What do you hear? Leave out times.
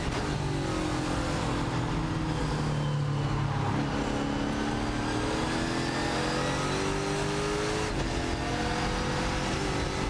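Touring race car's engine heard from inside the cockpit at race pace, revving hard, its pitch climbing in steps through the gear changes and sweeping down when it brakes for corners.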